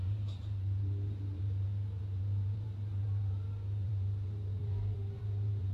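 A steady low hum, with two brief clicks, about half a second in and near the end.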